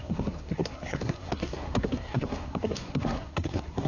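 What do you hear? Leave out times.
Galloping horses' hoofbeats on grassland. They grow steadily louder as the horses approach.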